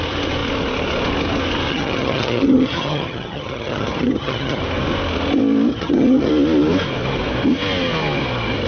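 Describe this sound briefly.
Dirt bike engine being ridden hard, revving up and down constantly with the throttle.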